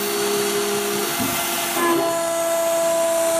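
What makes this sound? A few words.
CNC mill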